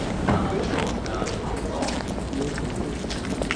Märkische Str., Hoppegarten, Deutschland - S5 Recording, Station Birkenstein
This recording was done inside the S5, with a zoom microphone. The recording is part of project where i try to capture the soundscapes of public transport ( in this case a train)
Märkisch-Oderland, Brandenburg, Deutschland